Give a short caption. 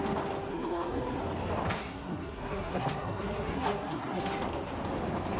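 Philippine National Railways train running.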